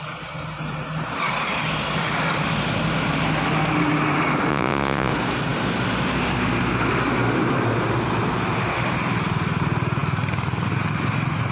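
Trucks passing close by on the road: engine drone and tyre noise that swells about one and a half seconds in, holds steady, and eases off near the end.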